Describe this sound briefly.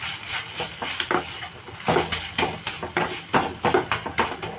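Steel spatula scraping and clinking irregularly against a metal kadai while stirring minced chicken keema as it cooks, over a faint steady sizzle.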